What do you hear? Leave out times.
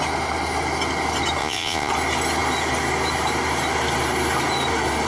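Shantui bulldozer's diesel engine running steadily under a continuous rasping, grinding noise.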